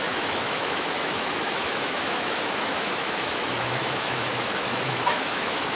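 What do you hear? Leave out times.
Steady rain falling on a forest: an even, unbroken hiss.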